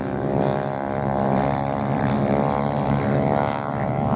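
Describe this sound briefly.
Off-road motorcycle engines running.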